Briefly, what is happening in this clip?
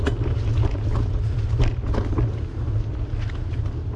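Steady low rumble of wind buffeting a bike-mounted microphone over tyre and road noise during a bicycle ride.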